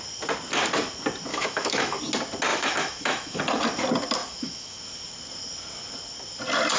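Metal wiper arm being rocked and pressed down over a steel socket held in a bench vise, clicking and scraping irregularly as the replacement plastic bushing is forced into the arm's eye. The clicks pause for about two seconds, then a louder clatter comes near the end.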